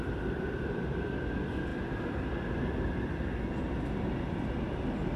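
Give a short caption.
Seoul Subway Line 8 train running through a tunnel, heard from inside the carriage.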